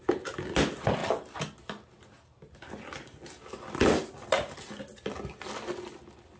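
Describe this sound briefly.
Packing tape slit and a cardboard shipping box opened by hand: irregular crackling and rustling of tape, cardboard flaps and paper, with a few sharp snaps.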